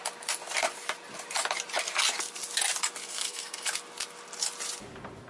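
Cardboard box and plastic packing being handled while a printer is unpacked: a quick run of crackling, rustling and sharp clicks. About five seconds in it gives way to a few lighter clicks as a power cord is plugged into the back of the printer.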